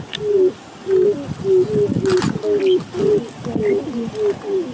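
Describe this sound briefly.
Grey crowned cranes calling.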